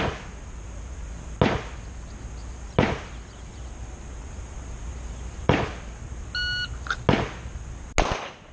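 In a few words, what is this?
handgun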